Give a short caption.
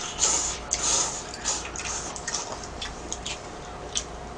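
Close-up eating sounds of instant noodles: slurping and chewing, with scattered small clicks from the mouth and chopsticks.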